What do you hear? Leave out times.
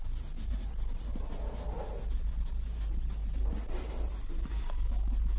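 Pencil writing on paper by hand: a run of short scratchy strokes over a low steady hum.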